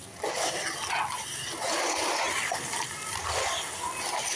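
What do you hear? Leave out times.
Hands squeezing and crumbling wet, gritty sand and mud in a plastic tub of shallow water.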